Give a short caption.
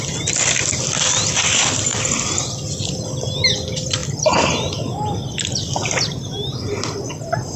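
Small birds chirping over and over in the background, with a few sharp knocks and rustles as a freshly caught fish is handled on the grass.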